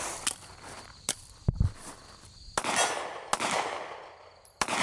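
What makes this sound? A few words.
pistol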